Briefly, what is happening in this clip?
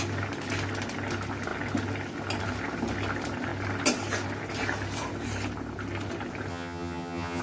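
Spatula knocking and scraping against an aluminium kadai while stirring a vegetable curry that bubbles steadily as it simmers. Scattered clinks throughout.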